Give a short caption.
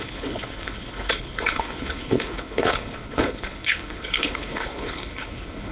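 Close-miked eating of puri with mutton curry: chewing and biting, heard as irregular sharp clicks and a few soft low thumps, along with fingers tearing puri and scooping curry.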